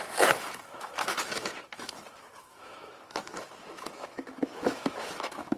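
White packing wrap being handled and pulled off a charger, with irregular crinkling rustles and small clicks.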